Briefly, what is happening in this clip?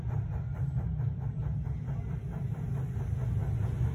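Jeweller's torch flame blowing with a steady low rush as it heats a gold wire.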